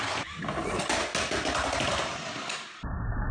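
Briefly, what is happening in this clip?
Toy monster truck rolling down a fabric slide and out onto a wooden floor.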